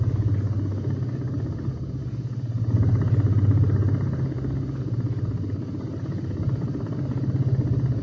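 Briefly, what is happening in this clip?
Continuous low drone of a helicopter's engine and rotor, swelling and easing slightly in level.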